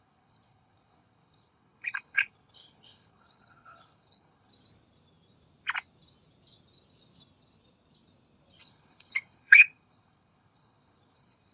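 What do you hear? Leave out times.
Yellow-vented bulbul (trucukan) calling.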